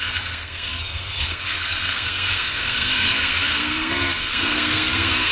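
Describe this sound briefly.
Dirt bike engine running on a gravel trail, heard from the bike over low wind buffeting on the microphone.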